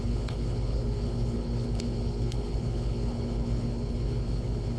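Plastic toy capsule and its shrink wrap handled in the fingers, giving a few sharp clicks: one about half a second in, two more around two seconds in. A steady low hum runs underneath.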